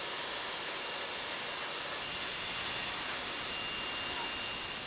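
Wire EDM machine cutting an aluminium extrusion: a steady hissing crackle from the spark discharge at the cut, with faint high steady whines.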